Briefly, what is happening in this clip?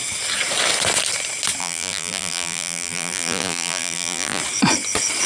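Dry twigs and leaves crackling and rustling in irregular bursts as a person pushes through undergrowth and grabs into the brush by hand. Underneath, insects chirr steadily in a high, finely pulsed chorus.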